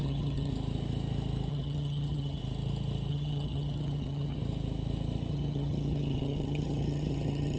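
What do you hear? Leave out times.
1954 Dodge M37 Power Wagon's flathead straight-six engine idling steadily.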